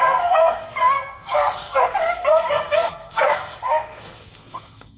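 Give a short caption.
Dog barking over and over in quick bursts.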